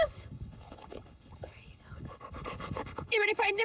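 A dog panting softly and irregularly close by. Near the end a high voice breaks in.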